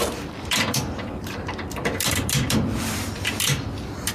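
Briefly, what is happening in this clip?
Socket ratchet wrench clicking in quick runs as it turns a bolt on a washing machine's transmission gearcase, with occasional metal clinks of the socket and tools.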